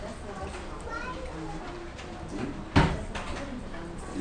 recorded june 4, 2008 - project: "hasenbrot - a private sound diary"
cologne